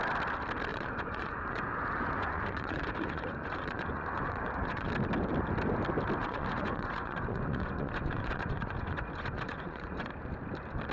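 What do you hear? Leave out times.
Wind rushing and buffeting over the microphone of a camera riding along a cycle path, with rumble from the ride over the paving and passing car traffic.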